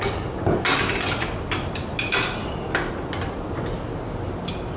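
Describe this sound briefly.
Metal hand tools clicking and clinking against the 2JZ engine's turbo and exhaust manifold hardware, in irregular clusters of short, sharp ticks.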